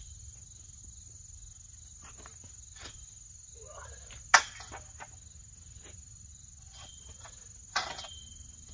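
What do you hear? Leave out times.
Steady high-pitched trilling of crickets over a low rumble, with scattered sharp clicks and knocks.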